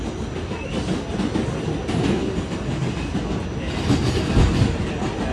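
R46 subway car running at speed, heard from inside the car: a steady rumble of wheels on rail, with a few sharper knocks from the wheels about four seconds in.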